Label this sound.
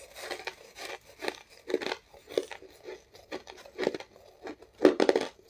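ice chewing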